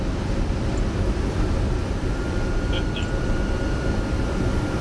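Steady, loud rumble and roar inside a Boeing 747-200 cockpit on short final: airflow over the nose and the engines at approach power. A faint steady high tone comes in about one and a half seconds in, and a couple of brief high chirps sound about three seconds in.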